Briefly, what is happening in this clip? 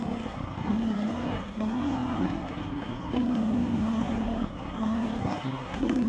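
KTM dirt bike engine revving under load, its pitch rising and falling continuously as the throttle opens and closes on a rough climbing trail.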